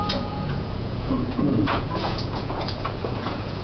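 A short two-tone computer alert chime as a warning dialog pops up on a laptop, followed by a scatter of sharp clicks and taps from the laptop's keys and touchpad being worked.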